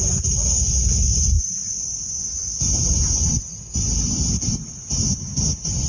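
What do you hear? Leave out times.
Insects droning steadily in a high, even buzz, like a summer insect chorus from the surrounding trees.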